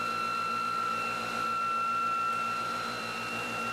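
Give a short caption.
Electric motor test rig spinning.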